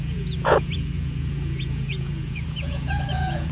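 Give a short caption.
Hmong chicken chicks peeping continually with short rising chirps while the hen gives short, low clucks.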